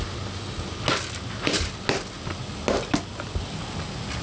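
Wood fire crackling under a steamer pot: five sharp pops at irregular gaps, over a low steady background.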